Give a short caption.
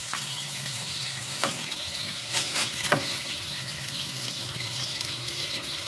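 Water rushing and splashing.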